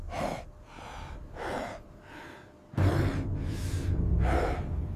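A man breathing hard through bared teeth in four loud, harsh gasps about a second and a half apart. A low rumble comes in about two and a half seconds in and runs under the later breaths.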